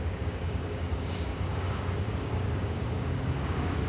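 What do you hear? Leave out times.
Diesel freight locomotive idling with a steady low rumble.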